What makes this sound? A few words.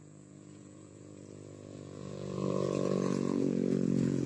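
vehicle engine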